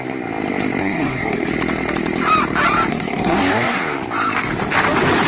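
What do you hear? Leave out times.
Chainsaw running at high revs as it cuts into a straw-and-clay wall, its engine note dipping under load.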